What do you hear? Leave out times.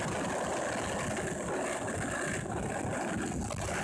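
Wheels rolling over rough, cracked asphalt.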